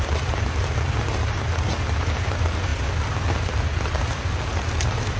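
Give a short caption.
Steady hiss of rain falling, with a low rumble underneath.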